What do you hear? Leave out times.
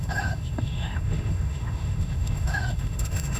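Chickens clucking: a few short clucks.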